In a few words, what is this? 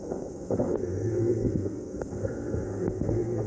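aquarium pump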